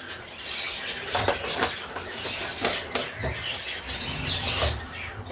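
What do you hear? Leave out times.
Red spatula stirring and scraping a simmering milk-and-sugar halwa mixture in a non-stick wok: faint, scattered scraping strokes.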